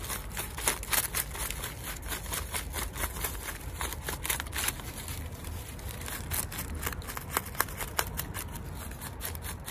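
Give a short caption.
Knife spine scraped over and over along a ferrocerium (ferro) rod, throwing sparks onto bark tinder.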